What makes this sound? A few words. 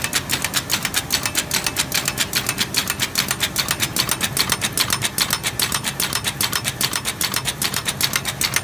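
folder gluer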